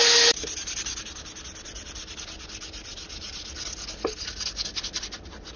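A motor-driven buffing wheel runs loud with a steady hum for about half a second, then cuts off abruptly. Quick, regular back-and-forth hand-sanding strokes follow, several a second, scratchy and much quieter, and stop just before the end.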